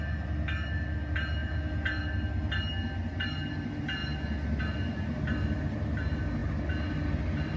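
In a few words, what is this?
freight train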